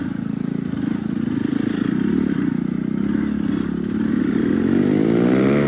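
Motorcycle engine running at low speed in thick slush, rising in pitch about four seconds in as the throttle is opened, then easing off near the end.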